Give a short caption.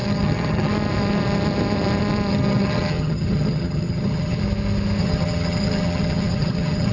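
FPV quadcopter's electric motors and propellers whining steadily, heard up close from the onboard camera. The pitch steps up and down several times as the throttle changes.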